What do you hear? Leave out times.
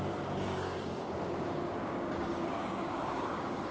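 Road traffic: trucks, a bus, cars and motorcycles passing, their engine notes shifting as they go by.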